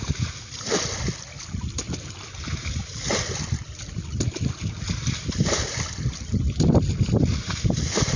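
Rope-swung bailing scoop dipping into a muddy ditch and flinging the water out, with a rushing splash about every two and a half seconds, four times over a low rumble.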